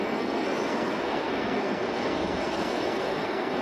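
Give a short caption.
Heritage carriages running behind a K class 2-8-0 steam locomotive, heard from on board as a steady loud rumble.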